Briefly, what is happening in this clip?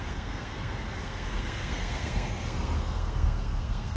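Road traffic.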